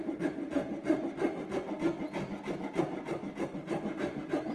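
A rasp-type hand tool shaving a hickory axe handle in quick repeated strokes, about three or four a second, trimming rough spots off the wood.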